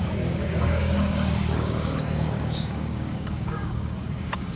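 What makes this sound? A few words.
bird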